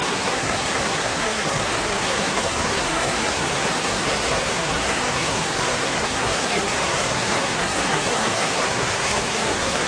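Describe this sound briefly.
Water of a rocky stream cascading over boulders and small waterfalls, a steady, even rush of water.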